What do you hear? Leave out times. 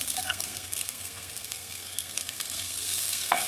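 Potato and carrot fritters sizzling in hot oil in a nonstick frying pan.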